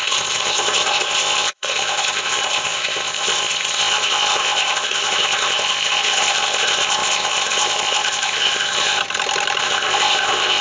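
Homemade wood lathe with a bicycle-rim pulley drive running under power: a steady mechanical whir with a rapid ticking rattle. The sound cuts out completely for an instant about a second in.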